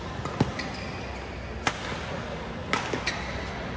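Badminton rally: rackets striking the shuttlecock four times, about once a second, each hit a sharp crack, with a few short squeaks in between.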